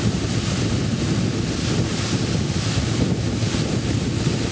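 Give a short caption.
Small motorboat's engine running steadily while under way, with water rushing past the hull and wind buffeting the microphone.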